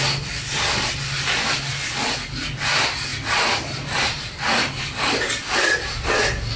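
A hand tool rubbing and scraping over fresh cement on a concrete stair step in repeated strokes, about two a second, smoothing the cement finish.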